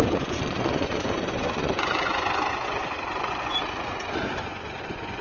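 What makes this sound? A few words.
tractor engine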